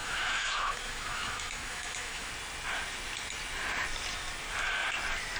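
A few faint computer mouse clicks, scattered, over a low steady hiss.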